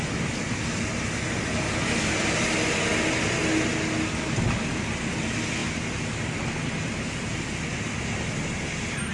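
Cab noise of a light goods truck on the move: the engine drones steadily under a hiss of tyres on a wet road, with a brief louder swell about four and a half seconds in.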